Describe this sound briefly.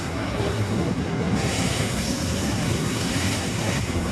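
Intermodal container wagons of a freight train rolling past, a steady rumble of wheels on rail with high-pitched wheel squeal coming and going.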